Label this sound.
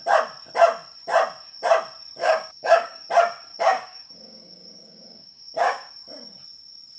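dog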